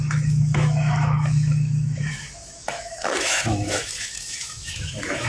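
Clear plastic wrapping rustling and crinkling as it is handled, with a few sharp clicks. A low steady hum runs through the first half, stops, and comes back near the end.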